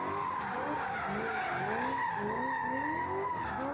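Drift car sliding sideways with its tyres squealing in a steady high screech. Its engine revs rise and fall over and over, a couple of times a second.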